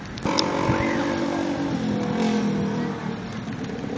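A motor vehicle's engine running and accelerating. It comes in suddenly about half a second in and drops in pitch about halfway through.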